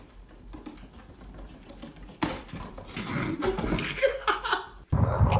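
A cat's claws scratching and scrabbling on a carpeted cat-tree post and shelf, faint at first and louder from about two seconds in. Near the end a pug snuffles and snorts with its face in broccoli.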